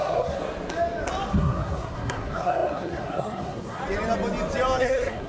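Voices calling out, echoing in a large hall, while two wrestlers hand-fight on the mat. About a second in there is one dull thump, a body, hand or foot striking the wrestling mat.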